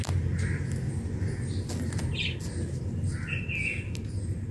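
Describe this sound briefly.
Indian ringneck parakeets chirping: short, high chirps at irregular intervals throughout, over a steady low rumble.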